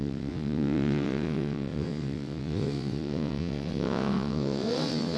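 Suzuki GSX-R600's inline-four engine revved while the bike stands still: it runs steadily, then gets several throttle blips whose pitch rises and falls, mostly in the second half.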